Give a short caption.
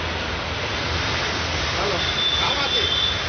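Heavy rain pouring down steadily onto a flooded street, with cars driving slowly through the standing water.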